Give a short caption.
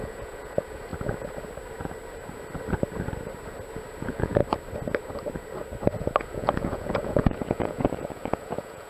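Stream water heard from under the surface.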